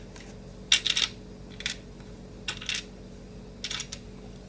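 Plastic Lego bricks clicking and clattering as they are picked up and set aside, about five short clacks spread over a few seconds, the loudest about a second in.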